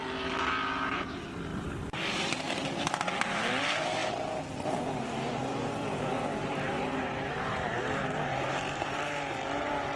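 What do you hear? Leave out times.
Off-road engines revving hard on sand, the pitch rising and falling with the throttle.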